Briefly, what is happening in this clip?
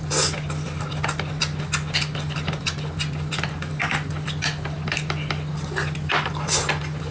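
Eating sounds: irregular small clicks and smacks of chewing and utensils, with a steady low hum underneath.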